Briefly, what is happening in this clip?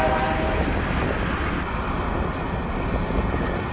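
Diesel freight locomotive air horn sounding two long blasts, one short and one long: the standard signal for a grade crossing ahead. Under it runs the steady rumble and clickety-clack of a long string of covered hopper cars rolling past.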